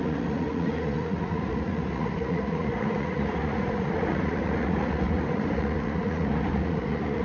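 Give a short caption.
Vancouver SkyTrain elevated metro train running along the guideway, heard from inside the car. A steady rumble of the running gear carries a whining tone that slowly shifts in pitch.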